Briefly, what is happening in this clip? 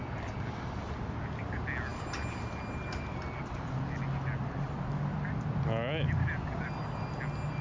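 Steady city street noise of passing traffic.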